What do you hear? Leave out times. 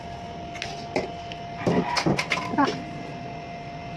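Handling noises while toner is put on with a cotton pad.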